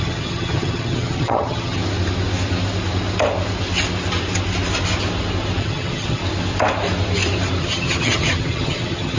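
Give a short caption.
Large knife slicing skin-on Indian salmon into steaks on a wooden chopping block.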